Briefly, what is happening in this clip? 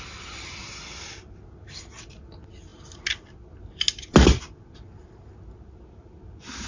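A cardboard shipping box handled and turned over by gloved hands: several sharp knocks as it is set down on the table, with rustling and scraping of cardboard in between.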